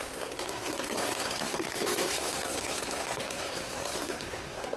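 Candy-coated chocolates cracking and crunching under a car tyre: a dense crackle of many small shells breaking, with sharp louder cracks scattered through it, the loudest a little past halfway.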